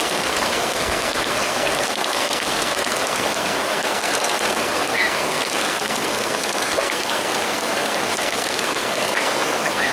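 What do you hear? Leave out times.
Mute swans and cygnets feeding at the water surface, a steady crackly dabbling and splashing from their bills sifting duckweed, with a few faint high calls.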